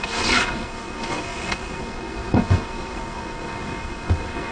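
Aluminium instrument case being handled: one light knock about two and a half seconds in and a fainter one later, over a steady background hum.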